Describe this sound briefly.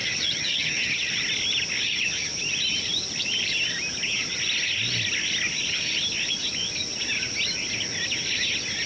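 Daytime bush ambience: a dense, continuous chorus of small birds chirping rapidly with brief lulls, over a steady high-pitched whine.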